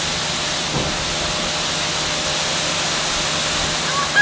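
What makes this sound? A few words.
bird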